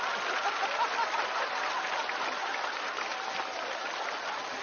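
Live audience applauding steadily after a joke, with crowd voices mixed in.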